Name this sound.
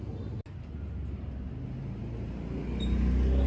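wood chipper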